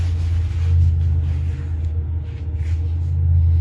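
Steady low machine hum, with a few faint rustles from a rag being handled.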